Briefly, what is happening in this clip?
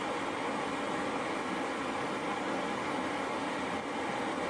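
LPG brazing torch burning steadily at full flame, heating a small steel tool blank to braze on a carbide tip with copper wire as the filler.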